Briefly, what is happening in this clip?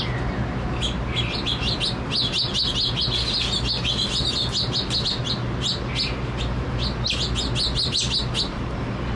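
House finches chirping.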